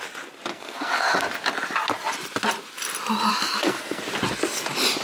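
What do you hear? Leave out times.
Footsteps crunching on frozen snow around a frost-covered Chevrolet Lanos, with scrapes and clicks of handling.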